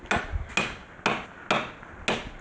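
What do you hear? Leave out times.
Hammer blows on metal during a brake job on a vehicle's front hub.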